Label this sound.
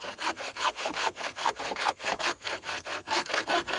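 hand saw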